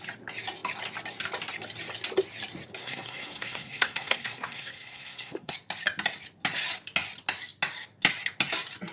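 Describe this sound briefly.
Metal spoon beating an egg into thick matsun and sour cream in a stainless steel pot, scraping and clinking against the pot's sides in quick, repeated strokes.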